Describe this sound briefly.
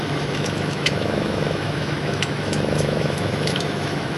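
Soft, steady cat purring from a Sphynx mother and her two-week-old nursing kittens, swelling and easing with each breath, with faint scattered clicks of the kittens suckling.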